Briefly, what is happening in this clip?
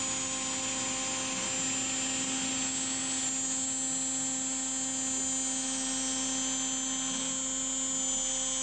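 CNC router spindle running with an end mill cutting a pocket in delrin (acetal plastic): a steady high whine with several fixed tones underneath.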